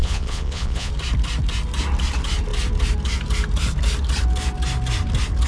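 Brisk hand scrubbing of an aluminum semi-truck wheel, working aluminum brightener acid into the rim in rapid back-and-forth strokes, about five a second, over a steady low rumble.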